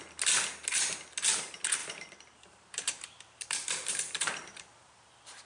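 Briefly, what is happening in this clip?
Doug Nash manual transmission being shifted by hand through its gears with a Long shifter on the bench: the lever, linkage rods and selector rails give bursts of metallic clicking and clunking.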